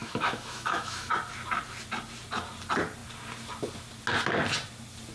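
Scissors snipping through fleece fabric, one short cut every third to half second, followed by two louder knocks about four seconds in.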